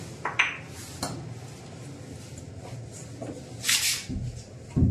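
Metal door hasp and padlock being knocked and handled in an attempt to break the lock: a few sharp clacks about half a second in and again just after a second, a longer rattling scrape about four seconds in, and two more knocks near the end.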